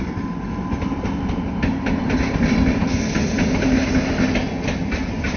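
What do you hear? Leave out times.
WAP7 electric locomotive and its train of passenger coaches running past.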